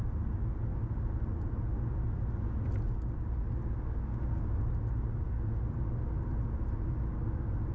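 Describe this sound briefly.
Steady low rumble of a car driving along a road: engine and tyre noise, unchanging throughout.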